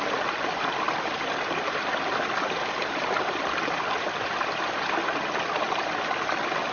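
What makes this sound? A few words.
stream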